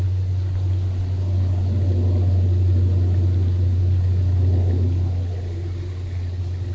東眼產業道路, Sanxia Dist. - Bird call
traffic sound, Bird call, The plane flew through, In the mountains of the road side